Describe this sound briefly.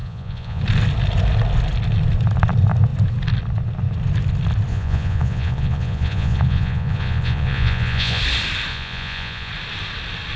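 Wind rushing over the helmet camera's microphone during parachute canopy flight: a steady low rumble with a hiss that swells and eases.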